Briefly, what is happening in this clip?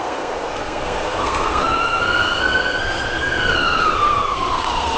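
Emergency vehicle siren wailing.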